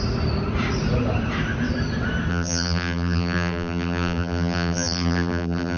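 Caged songbirds calling: three sharp, high, falling notes about two and a half seconds apart stand out among a run of softer chirps and short notes, over a faint steady hum.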